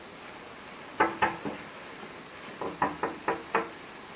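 Knuckles knocking on a wooden door: two knocks about a second in, then a quick run of about five knocks near the end.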